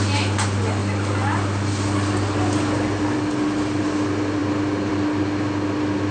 Piatkowo, Chata Polska convenient store - sliding door entrance filter
standing between two sets of sliding door under a big air conditioner. when the doors were closed, they tightly sealed the sounds from inside the store and from the street on the other side. you can only hear the isolated drone of the air conditioner. as soon as the doors slide open all kind of sounds gush into the small space. crying children, customers, cash registers, clutter of the shopping carts, barking dog, passing cars, steps.
Poznan, Poland, 25 May 2014, ~09:00